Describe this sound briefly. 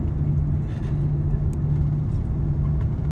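Airbus A340-300 cabin noise heard from inside near the wing.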